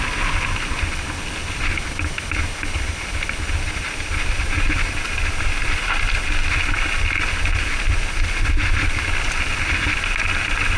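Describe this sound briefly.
Mountain bike descending a rough dirt singletrack, heard from a helmet camera. Wind rumbles on the microphone under a steady hiss, with a constant patter of small clicks and rattles from the tyres and bike over the trail.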